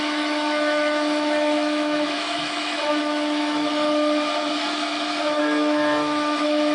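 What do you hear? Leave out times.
CNC router spindle (Champion SR-1325) running at speed with a steady whine while its bit carves a profile into wood.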